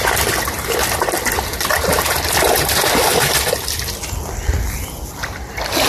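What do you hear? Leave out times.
Water splashing and trickling as a plastic crate of young carp is tipped out into lake shallows, in two spells of crackly splashing with a short lull between.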